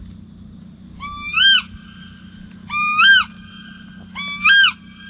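A bird calling three times, about a second and a half apart. Each call holds one clear note, then swoops up and drops away.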